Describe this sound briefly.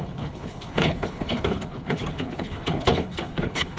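An empty 1-pound propane canister being unscrewed by hand from a Mr. Heater Buddy portable heater: a string of irregular metallic clicks and scrapes.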